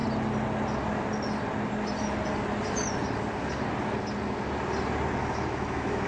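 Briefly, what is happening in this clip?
Volvo FH 500 truck's 13-litre inline-six diesel running steadily through a straight-piped (échappement libre) MARRO exhaust as the truck moves slowly.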